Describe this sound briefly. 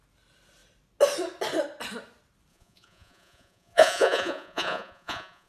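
A woman coughing in three fits of two or three hard coughs each.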